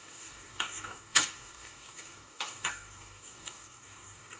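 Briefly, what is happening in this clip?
A wooden spoon stirs chopped tripe frying in olive oil with onion in a stainless steel pressure cooker.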